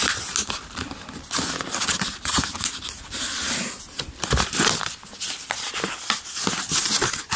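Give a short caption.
A sheet of A5 copy paper being folded by hand into a paper airplane: irregular rustling and crinkling, with many sharp clicks as folds are pressed flat against the table.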